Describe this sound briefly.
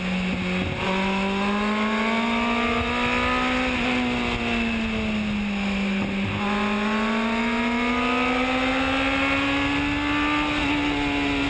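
Kawasaki Z1000 motorcycle's inline-four engine at track pace, heard from onboard, its revs rising and falling as the rider accelerates, shifts and brakes for corners.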